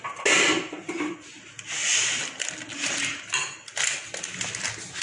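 A metal spoon rubbing and scraping powdered spice mix over a raw fish fillet on a ceramic plate, in uneven strokes with a few sharp clicks of spoon against plate.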